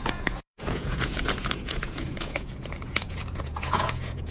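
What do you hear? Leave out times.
Paper envelope and papers being handled, a run of small crisp crinkles and rustles.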